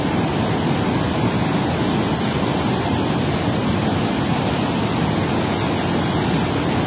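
Steady rushing of water pouring through a dam spillway into turbulent tailwater, an even, unbroken noise heaviest in the low range.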